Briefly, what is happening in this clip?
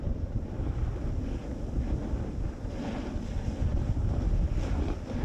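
Wind buffeting the microphone as a snowboard runs downhill, with a steady rumble and the board's edges hissing and scraping over the snow in turns.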